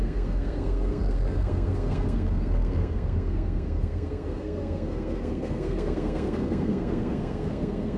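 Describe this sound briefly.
CSX passenger train, led by a diesel locomotive, passing close by.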